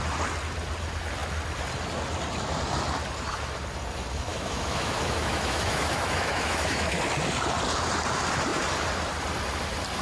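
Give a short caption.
Sea waves washing onto the shore.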